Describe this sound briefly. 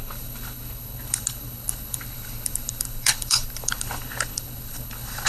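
Plastic casing of a laptop battery pack being worked open with hand tools: irregular clicks, snaps and scrapes of plastic.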